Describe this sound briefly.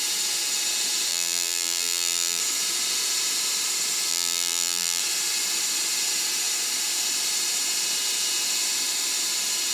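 Grizzly G0602 bench lathe, converted to CNC, running under power while a carbide insert turns a 30-degree point on bar stock. The sound is a steady high hiss from the cut, with several steady machine tones underneath.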